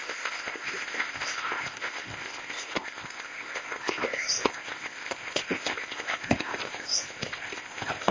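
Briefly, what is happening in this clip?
Steady rain falling on wet fields, an even hiss.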